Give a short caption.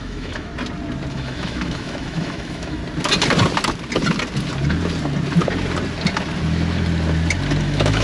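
A Jeep's engine running at low speed, heard from inside the cabin, while it drives a flooded, muddy dirt track.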